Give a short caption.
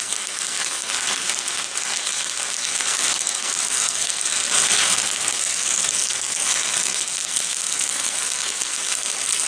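Stick welding arc crackling and sizzling steadily as the electrode burns.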